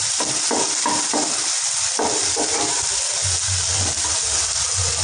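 Sliced onions sizzling steadily in hot oil in a non-stick kadai, with a wooden spatula stirring and scraping them in repeated strokes, most often in the first few seconds.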